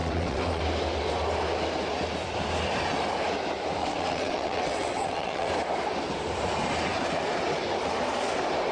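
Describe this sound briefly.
Diesel-hauled passenger train running past close by, carriage wheels clattering over the rail joints.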